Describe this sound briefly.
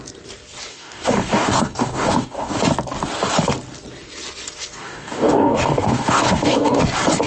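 A rag wiped back and forth over a plastic shower cap stretched on a cake spinner, rubbing and scraping off wet acrylic paint. It comes in two bouts.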